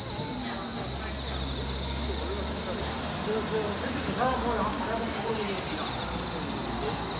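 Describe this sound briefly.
Crickets chirring in one steady, unbroken high-pitched drone.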